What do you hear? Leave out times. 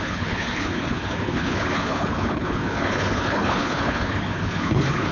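PET bottle blow-moulding machine venting compressed air from a freshly blown 5-gallon bottle.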